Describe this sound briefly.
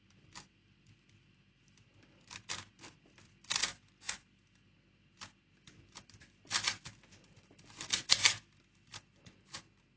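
A GAN 3x3 speed cube being turned by hand in a full CFOP solve.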